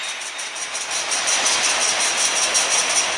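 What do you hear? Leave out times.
Rebar threading line machinery running.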